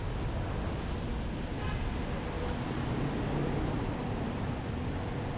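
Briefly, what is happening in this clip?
Wind rushing over an action camera's microphone on a moving electric scooter: a steady, rumbling noise heaviest in the lows.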